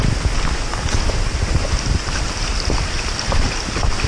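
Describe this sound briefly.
Footsteps of a hiker walking a dirt and rocky trail, picked up by a body-worn camera: a steady run of thuds and light knocks with each step.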